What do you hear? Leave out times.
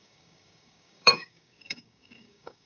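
Wooden chopsticks clinking and scraping against a small glass bowl of rice, with close-miked chewing of crispy fried pork between: about a dozen irregular clicks and clinks, some ringing briefly.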